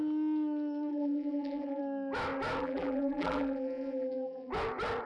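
German Shepherd dog howling on being asked to sing: one long howl held on a nearly steady pitch for about five seconds, sinking slightly before it ends, with short sharp barks cutting in several times.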